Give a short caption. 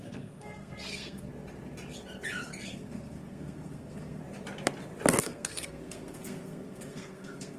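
Budgerigars giving a few short, squeaky chirps scattered through, over a faint steady hum.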